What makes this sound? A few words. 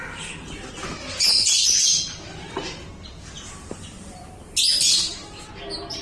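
lovebird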